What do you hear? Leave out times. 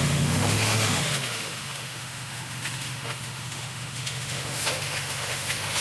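SUV engine revving as it pushes into a muddy water hole.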